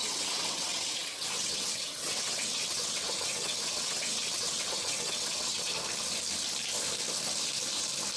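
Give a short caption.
Water running and splashing in a bathtub as a soap figure is washed by hand.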